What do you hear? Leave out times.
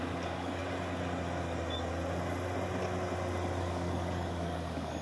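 Caterpillar D6R XL crawler dozer's diesel engine running steadily while the machine works.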